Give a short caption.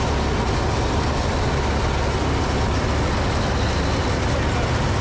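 Massey Ferguson 86 combine harvester running steadily while cutting grain, heard from the driver's seat: a constant engine drone under the dense clatter and rush of the header and threshing works.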